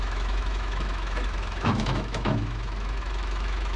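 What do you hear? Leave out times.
Renault 70-34 tractor's diesel engine running steadily.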